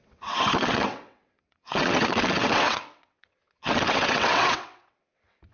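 Ingersoll Rand 2235TiMAX half-inch-drive air impact wrench triggered in three short bursts, each a rapid hammering rattle. It is fed through newly fitted high-flow V-style quick-connect fittings, and is hitting much harder on them.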